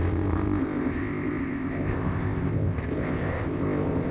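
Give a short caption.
Single-cylinder four-stroke supermoto engine heard from on board, revving up and falling back again and again as it is ridden hard through the gears.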